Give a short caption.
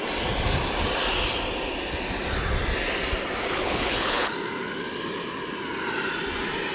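Gas heating torch burning with a steady rushing noise as its flame heats the bore of a StuG III's differential housing.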